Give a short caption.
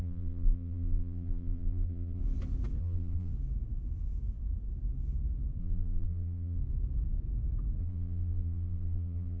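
Car interior driving noise: a steady low road-and-engine rumble heard from inside the cabin, with a faint hum that comes and goes and a few light clicks.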